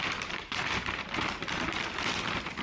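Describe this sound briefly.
Cellophane wrapping and a paper shopping bag crinkling and rustling as they are handled: a dense, irregular run of small crackles.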